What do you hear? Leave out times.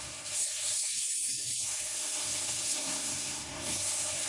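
A CNC router spindle whines steadily as it cuts a groove through pink foam board, with loud hissing blasts of compressed air from a blow gun, on and off, clearing the foam chips from the cut.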